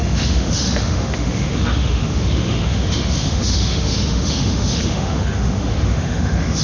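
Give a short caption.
Outdoor ambience.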